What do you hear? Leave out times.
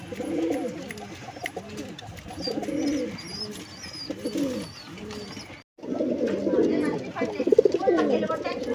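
Andhra high-flyer pigeons cooing over and over.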